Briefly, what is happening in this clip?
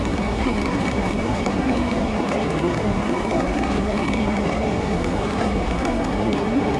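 Steady, loud aircraft engine noise heard from on board during an aerial flight.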